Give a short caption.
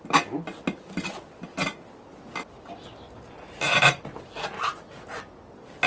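Tyre being forced by hand and foot onto an alloy wheel rim: irregular sharp clicks and knocks as the rubber bead rubs and snaps against the rim edge.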